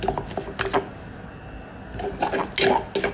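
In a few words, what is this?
spoon stirring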